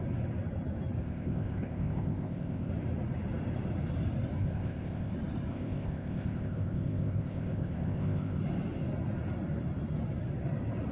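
Freight train hopper cars rolling steadily through a grade crossing, a loud continuous rolling noise of wheels on rail, with wind buffeting the microphone.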